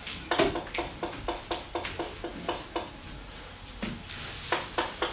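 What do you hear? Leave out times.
Hands patting and dabbing wet green paint-soaked material against paper on a wall.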